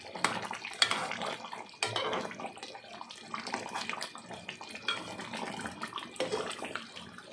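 Metal spatula stirring and scraping beef curry in an aluminium pot, with irregular clinks against the pot over the wet bubbling of the simmering sauce.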